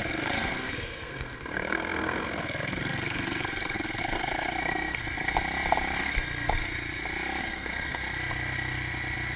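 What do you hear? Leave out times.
Dirt bike engine running while the bike is ridden over a rough grassy trail, its pitch rising and falling with the throttle.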